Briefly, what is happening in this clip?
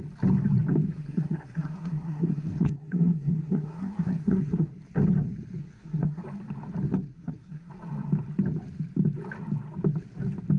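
River water rumbling and slapping against the side of a boat, with irregular thumps, and wind buffeting the microphone.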